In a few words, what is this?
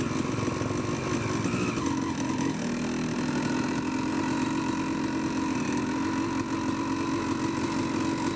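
motorcycle engine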